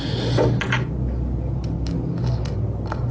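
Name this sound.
staples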